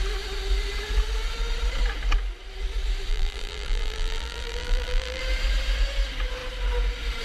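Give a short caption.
Electric go-kart motor whining as the kart races, its pitch slowly rising and falling with speed through the corners, over a steady low rumble of the kart on the track.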